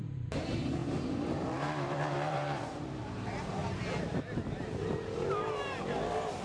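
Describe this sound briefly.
Polaris RZR XP900 side-by-side's twin-cylinder engine revving up and down in repeated bursts as it is driven hard over rough ground.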